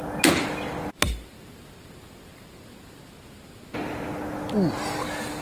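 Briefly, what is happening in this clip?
Barnett Predator compound crossbow firing: a single loud, sharp crack of the string's release.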